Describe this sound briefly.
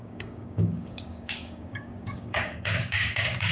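Hand tools clicking and tapping against the hard plastic of a phone charger case as it is worked open: a few scattered clicks.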